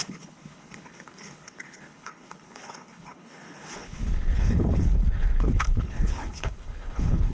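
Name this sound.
wind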